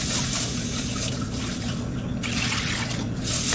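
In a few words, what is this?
tap water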